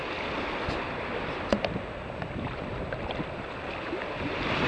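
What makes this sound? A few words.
wind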